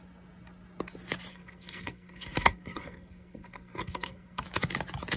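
Folded paper instruction leaflet being opened out and handled: irregular soft crackles and taps of paper, starting about half a second in.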